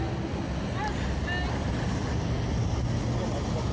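Steady low rumble of a passing river boat's engine, with wind on the microphone and a brief faint voice about a second in.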